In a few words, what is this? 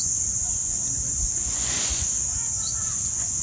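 insects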